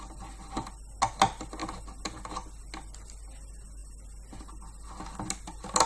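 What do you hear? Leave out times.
Scattered small clicks and taps as rubber loom bands are stretched over the pins of a plastic loom by hand, over a steady low hum.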